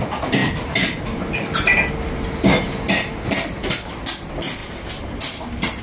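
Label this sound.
knocks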